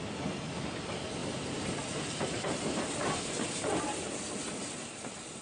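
Austerity 0-6-0ST saddle-tank steam locomotive moving off with a strong, steady hiss of escaping steam. A few louder chuffs or clanks come about halfway through.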